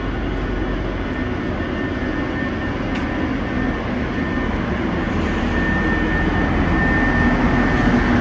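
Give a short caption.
A ČD class 640 RegioPanter electric multiple unit standing at a platform.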